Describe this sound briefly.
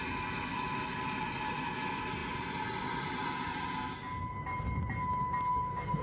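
A push-pull commuter train of bilevel coaches arriving with its cab car leading.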